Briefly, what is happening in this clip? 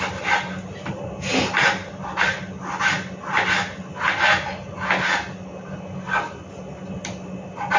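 Kitchen knife slicing a tomato on a wooden chopping board: about twenty short knocks of the blade through the fruit onto the wood, in uneven clusters.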